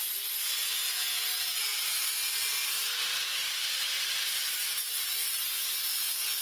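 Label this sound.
angle grinder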